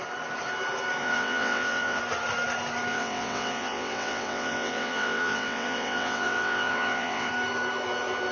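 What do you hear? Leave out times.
A Ryobi RY18BVXA-150 18-volt brushless cordless blower-vacuum is running in vacuum-and-shredding mode. Its fan gives a steady whine over rushing air, with scattered light ticks as dry leaves are sucked in and shredded into the bag.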